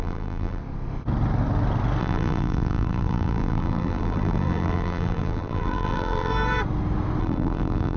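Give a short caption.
Honda CB300F single-cylinder motorcycle engine running under way, with heavy wind rush over the microphone.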